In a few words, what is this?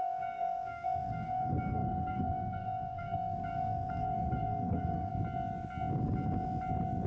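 crossing bell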